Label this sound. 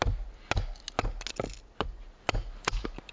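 hatchet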